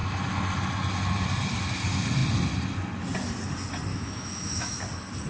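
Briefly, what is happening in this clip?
Cat knuckleboom log loader's diesel engine and hydraulics running steadily under load.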